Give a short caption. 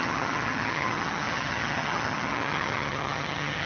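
Komatsu 160 hydraulic excavator's diesel engine running steadily while it digs, a constant low drone mixed with the noise of road traffic.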